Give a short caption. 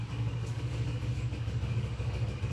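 Honda CG 125's air-cooled single-cylinder four-stroke engine idling steadily, just rebuilt with new piston rings. A light ticking comes and goes over the steady idle.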